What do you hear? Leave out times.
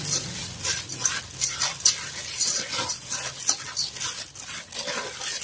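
Flattened rice flakes (cốm dẹp) rustling and pattering in a stainless steel bowl as gloved hands toss and mix them with coconut water to soften them. Now and then there is a light clink against the bowl.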